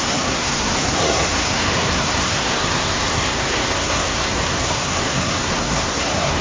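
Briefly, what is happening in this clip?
Car engine idling steadily.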